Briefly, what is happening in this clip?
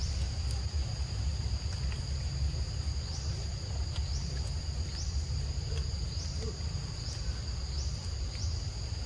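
Forest insects shrilling steadily at a high pitch.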